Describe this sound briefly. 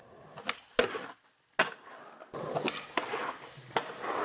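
Skateboards on concrete: wheels rolling, sharp pops and landings, and boards grinding metal handrails, clip after clip. The sound cuts off abruptly and changes many times.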